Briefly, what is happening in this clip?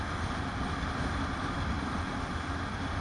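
Motorcycle engine running steadily at road speed under a rush of wind noise.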